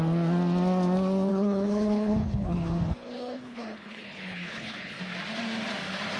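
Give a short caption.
Rally car engines revving hard as the cars drive through at speed, a Peugeot 206 among them. The pitch climbs through the gears, dropping briefly at each shift.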